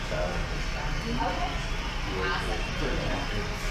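Restaurant room noise: indistinct talk from other diners over a steady low hum.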